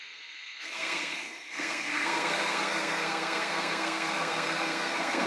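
A motor-driven machine running steadily at one pitch, coming in about one and a half seconds in and stopping just before the end.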